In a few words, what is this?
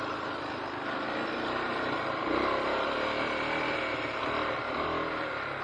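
vehicle engine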